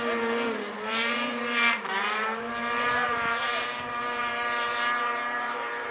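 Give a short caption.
Snowmobile engine revving hard as the sled pulls away and climbs a steep snowy slope, its pitch rising and falling again and again with the throttle.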